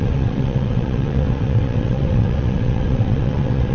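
Steady low hum heard from inside a waiting vehicle's cabin, with no change or sudden sounds.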